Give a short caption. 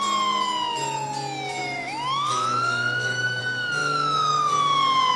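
Ambulance siren wailing: each sweep rises quickly, holds.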